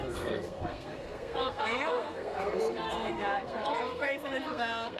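Several people talking over each other: overlapping group chatter.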